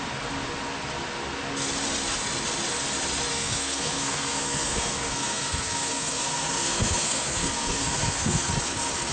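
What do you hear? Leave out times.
70 W SPI fiber laser marking machine deep-engraving copper.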